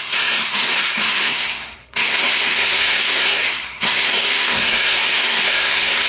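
Electric food processor pulsed three times, a couple of seconds each, chopping hard pretzel sticks into coarse crumbs; in the first burst there are sharp clicks of the pieces hitting the bowl.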